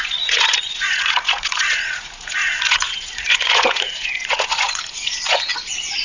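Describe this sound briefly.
Small songbirds chirping on and off throughout.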